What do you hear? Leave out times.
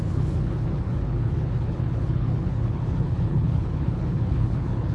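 Steady low road and engine rumble heard from inside a car cabin while cruising on a motorway.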